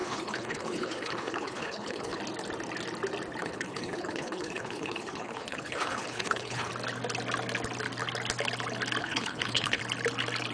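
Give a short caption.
Water trickling steadily into a stock-tank pond, most likely the return flow of the pond filter.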